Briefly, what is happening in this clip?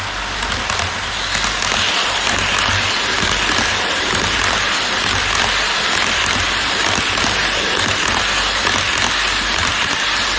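HO-scale model trains running on KATO Unitrack, their wheels and motors making a steady rattling hiss.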